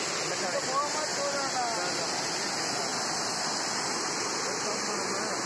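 Steady rush of water tumbling down a stone weir and small waterfall into a channel, with faint voices about a second or two in.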